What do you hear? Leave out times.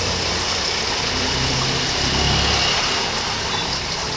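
Water pouring from a rock grotto and splashing steadily into a fishpond.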